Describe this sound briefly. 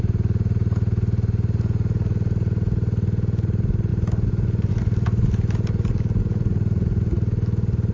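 1975 Case 224 garden tractor engine running steadily, driving a homemade hydraulic log splitter.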